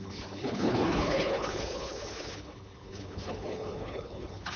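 Automatic pre-made pouch filling and sealing machine running: a steady motor hum with repeated short hisses of compressed air about every three seconds, and a louder rush about half a second in.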